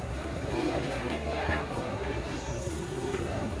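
Busy city street ambience: people talking nearby over a steady low rumble of passing traffic, with a brief high-pitched squeal about two and a half seconds in.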